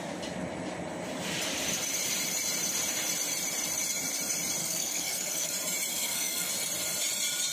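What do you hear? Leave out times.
Wet mix macadam plant's aggregate feeder and belt conveyor running, a steady mechanical noise.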